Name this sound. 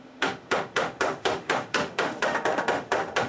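hammer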